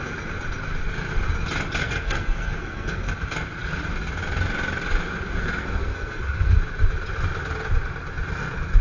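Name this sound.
kart engine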